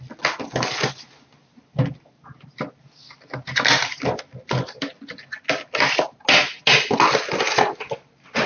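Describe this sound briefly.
Cardboard boxes of hockey cards being torn open by hand: irregular bursts of ripping and crackling card stock, with sharp knocks as the boxes are handled.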